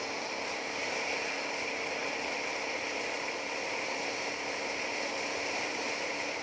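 Motorcycle cruising at a steady speed on a sealed road: the engine drones evenly under a steady rush of wind and road noise, with no change in speed or gear.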